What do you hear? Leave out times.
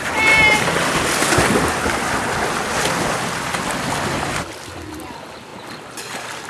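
Swimmer's freestyle stroke splashing in a pool, with short voices in the background.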